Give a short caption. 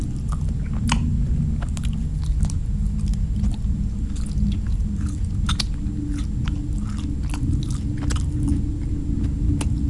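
Chewing and crunching, as of something eating, with many irregular sharp clicks over a continuous low rumble.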